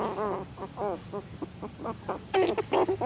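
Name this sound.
puppy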